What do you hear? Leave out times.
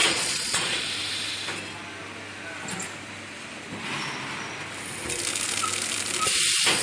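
Egg-tray card dispenser and conveyor running, with a mechanical clatter and hiss.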